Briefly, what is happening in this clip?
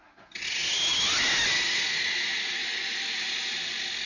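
Exhaust gas from the running Mercedes M103 straight-six hissing out of a hose taped onto the tailpipe and escaping around the peeling scotch tape instead of filling the tire through its narrow valve stem.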